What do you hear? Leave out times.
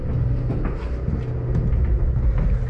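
Party boat's engine droning steadily while underway, heard inside the cabin, with a few short knocks and clatters over it.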